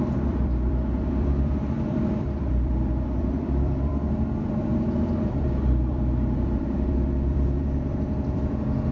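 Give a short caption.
Inside a Mercedes-Benz O530 Citaro city bus, its OM 457 hLA diesel engine and ZF Ecomat automatic gearbox are running while the bus drives.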